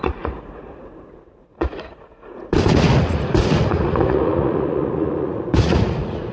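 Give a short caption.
Aerial firework shells bursting overhead.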